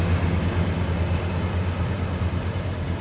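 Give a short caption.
Worldstar WS7.0 rice combine harvester's diesel engine and cutting machinery running steadily while harvesting paddy, with a strong low hum.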